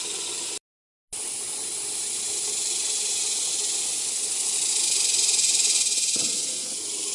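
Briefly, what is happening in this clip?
A chorus of insects.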